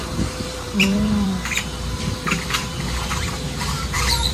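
Outdoor ambience with scattered short bird chirps, a single low call about half a second in, and a faint steady hum.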